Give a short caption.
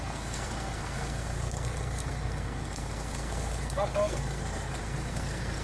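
A Suzuki Jimny's engine is revved up and down several times while the vehicle works over rough forest ground.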